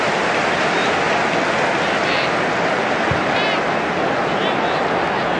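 Steady, even crowd-like background murmur of a televised football match, with a few faint shouts from the pitch about midway.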